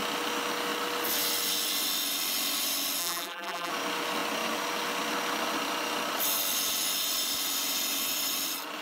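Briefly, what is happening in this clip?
Small tile cutter's motor running steadily while its diamond wheel grinds the carbide teeth of a table saw blade.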